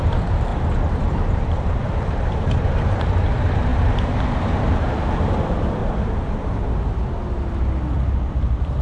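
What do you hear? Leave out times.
Road traffic noise heard while riding an electric scooter.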